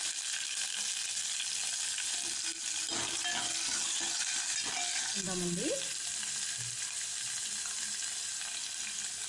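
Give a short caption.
Green chillies and salt sizzling in hot oil with cumin and mustard seeds in a metal pot, the tempering for rasam.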